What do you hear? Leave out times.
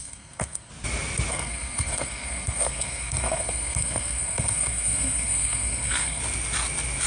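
Snail shells being crushed with a hand stone on a flat stone slab.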